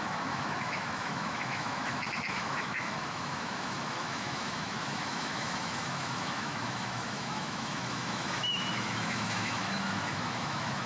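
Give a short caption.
Mallard ducks calling.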